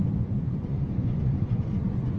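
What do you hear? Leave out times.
VW Golf 8 GTI Clubsport's turbocharged 2.0-litre four-cylinder engine running at a steady cruising speed, heard inside the cabin over tyre and road noise. The engine pitch holds steady throughout, with no revving.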